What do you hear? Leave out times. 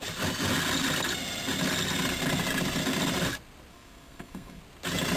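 Power drill running with its bit against a steel rivet in a car door's inner panel, drilling off the rivet head.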